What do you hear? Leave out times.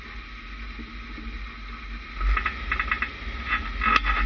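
Lifted Suburban driving over rough grassland, heard from a camera mounted outside.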